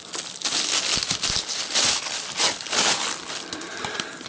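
Thin clear plastic bag crinkling and rustling as it is untied and pulled off a plastic sports bottle, with a few soft knocks about one and a half seconds in and again near the end.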